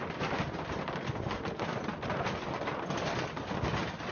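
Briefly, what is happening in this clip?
Wooden deck planks of a suspension bridge clattering under a car's tyres as it drives across, a fast, irregular run of knocks and clicks that sounds like typing on a keyboard.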